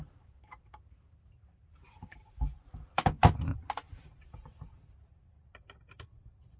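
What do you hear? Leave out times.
Clicks, knocks and rubbing of metal and polymer parts as a Wolverine MTW airsoft rifle's lower receiver is handled and a small pin tool is worked against the pins that hold its fire-control board.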